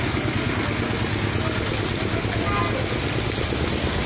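A small engine running steadily, a low rumble with a rapid pulse.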